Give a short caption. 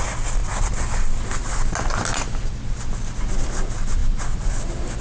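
Hands rustling and rubbing cotton fabric while a small sewn fabric piece is turned right side out.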